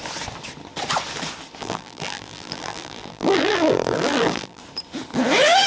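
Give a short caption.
Zipper on a fabric storage bag being pulled shut, with fabric rustling as the bag is handled.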